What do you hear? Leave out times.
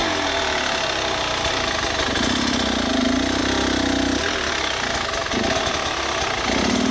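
Beta enduro dirt bike engine pulling slowly under load up wet rock, with the throttle opened in about five short revving bursts over a low, steady running note.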